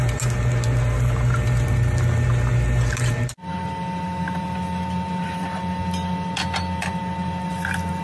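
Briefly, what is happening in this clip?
Metal spoon stirring chicken pieces in coconut milk in a metal pot, with scattered clinks and scrapes against the pot over a steady low hum.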